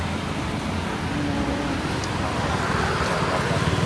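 Steady rumble of road traffic going by on a wet street.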